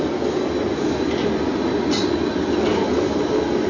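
A commercial gas wok burner running with a loud steady rush under a wok of sizzling chilies, with a long metal wok spatula scraping against the wok a few times.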